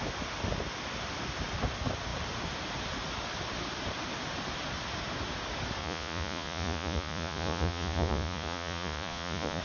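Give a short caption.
The Iguazu Falls, a vast mass of water plunging into the gorge: a loud, steady rush of noise with a deep rumble underneath.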